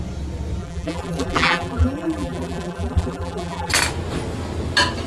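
Sharp clinks and knocks of a kitchen knife and utensils against a plastic cutting board while fish is handled. There are four hits; the first, about one and a half seconds in, is the loudest. A steady low hum runs underneath.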